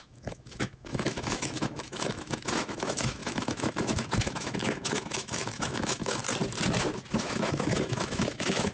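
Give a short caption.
Cardboard box and plastic packaging being opened and handled: tearing, crinkling and crackling in several stretches broken by brief pauses.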